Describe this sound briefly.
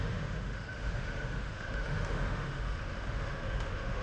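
Pickup truck driving, its engine running under a steady low rumble with road noise, the engine pitch rising and falling.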